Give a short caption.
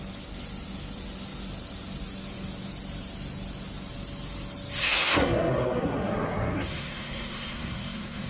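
A steady hiss.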